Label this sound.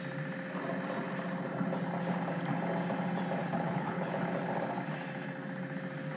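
milling machine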